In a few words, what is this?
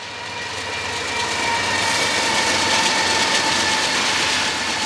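freight train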